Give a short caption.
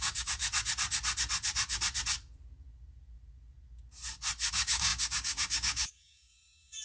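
Pen-style micromotor rotary tool carving and smoothing a small wooden lure body.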